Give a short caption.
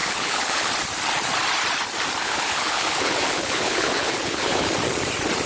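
Handheld steam car-wash gun hissing steadily as a jet of steam is sprayed onto a car's body panels.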